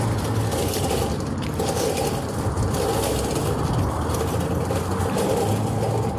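Footsteps on asphalt and the rustle of a hand-held phone while walking, over steady outdoor background noise with a low hum that comes and goes.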